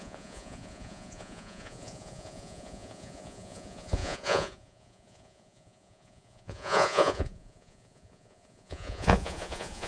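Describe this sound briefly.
Cooking in a frying pan: a couple of brief bursts of handling and scraping, broken by edited gaps of dead silence.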